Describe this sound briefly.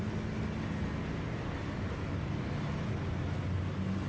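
Steady road traffic noise with a low engine hum that swells and eases slowly.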